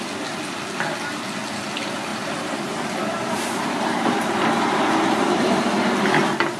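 Running water, a steady rush that grows louder in the second half and drops back near the end.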